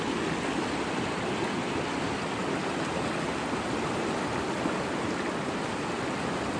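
Creek water rushing steadily over a low concrete dam and through the white water below it, an even unbroken roar.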